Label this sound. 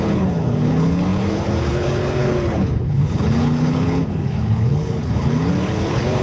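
car engine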